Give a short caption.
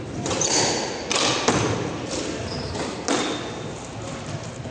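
Squash rally: the ball cracks off rackets and thuds against the walls in a quick irregular series of sharp knocks that echo in the court, with short high squeaks from court shoes on the hardwood floor here and there.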